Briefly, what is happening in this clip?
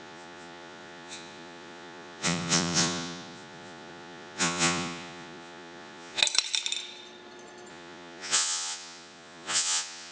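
MIG welder tack-welding a sheet-steel patch panel onto a car body.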